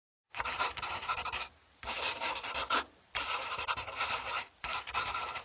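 Pen writing on paper: quick scratchy strokes in four spells of about a second each, with short pauses between them.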